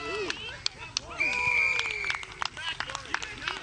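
Rugby players shouting and calling out on the field as a try is scored, with a few sharp claps. About one and a half seconds in, a single long, high whistle blast sounds for just under a second: a referee's whistle awarding the try.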